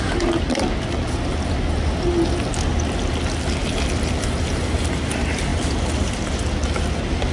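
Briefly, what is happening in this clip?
Water showering steadily from a plastic watering can's rose head onto the soil of potted plants.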